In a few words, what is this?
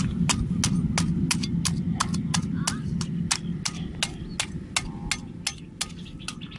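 knife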